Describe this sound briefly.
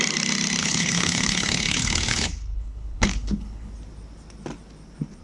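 Cordless drill-driver driving screws into pallet wood.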